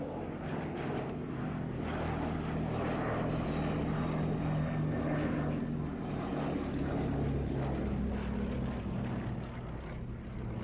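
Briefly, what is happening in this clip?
Two vintage propeller aircraft, a Westland Lysander and a Gloster Gladiator biplane, flying past on their Bristol Mercury radial engines.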